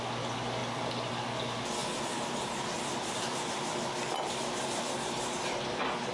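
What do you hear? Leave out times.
Steady noisy kitchen background while a salmon fillet is handled on a plastic cutting board.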